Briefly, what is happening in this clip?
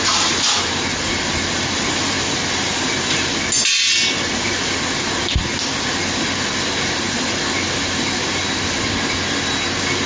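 Cookie packing line running: conveyor motors and machinery give a steady hum with a thin high whine, broken by a few short hisses.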